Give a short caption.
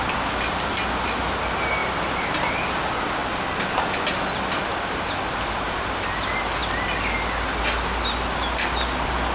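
Scattered small clicks and clinks from a puppy eating out of a metal food bowl, over a steady outdoor hiss with a few faint bird chirps.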